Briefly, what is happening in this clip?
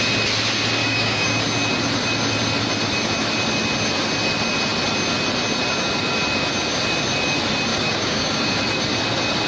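Steady industrial noise of an induction bar hardening and tempering line running, with a faint steady high tone.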